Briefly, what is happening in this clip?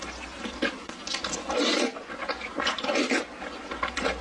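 Wet eating sounds from a bowl of milk tea poured over purple rice, glutinous rice balls and tapioca pearls: liquid sloshing, a spoon clicking in the bowl, and several louder slurps.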